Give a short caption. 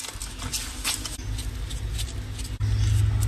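Light rustles and small clicks of hands handling an incense-stick packet and matchbox.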